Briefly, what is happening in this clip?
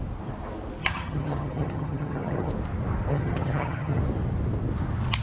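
Baseball bat hitting tossed balls in batting practice.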